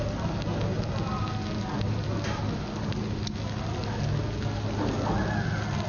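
Shellfish and meat sizzling and crackling on a tabletop grill, with indistinct chatter and a steady low hum underneath.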